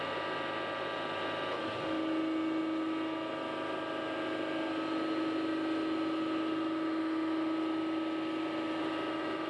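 3D711VF11 surface grinder running, a steady machine hum made of several steady tones. A stronger low tone joins about two seconds in.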